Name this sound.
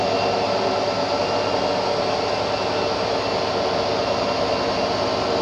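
washing machine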